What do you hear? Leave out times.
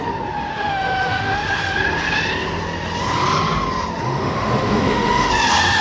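A car doing a burnout and donuts.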